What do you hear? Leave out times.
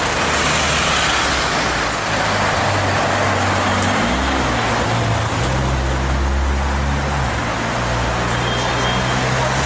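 Busy city street traffic at low speed: several engines running together over a dense wash of road noise.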